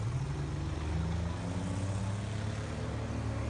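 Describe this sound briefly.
Engines of demolition derby cars running and revving, the pitch rising and falling as they push around the arena.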